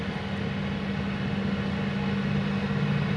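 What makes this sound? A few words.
electric locomotive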